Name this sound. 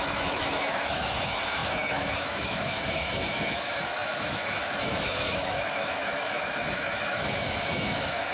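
hair dryer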